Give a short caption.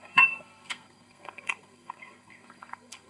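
Close-up eating sounds: chewing and mouth noises while rice and fried fish are eaten by hand.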